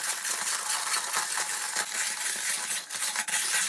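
Hand-cranked ice shaver shaving ice cubes: a loud, steady crunching grind with rapid clicks as the blade scrapes the ice, starting abruptly.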